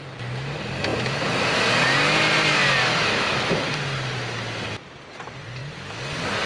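Toyota truck engine revving up and easing off twice, once about two seconds in and again near the end, with a short lull between, as the truck is manoeuvred at low speed.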